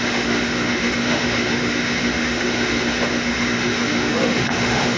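Steady machine hum holding several fixed tones, with a single sharp click near the end.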